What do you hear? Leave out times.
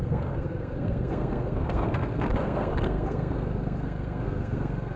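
Small motorcycle engine running steadily on the move.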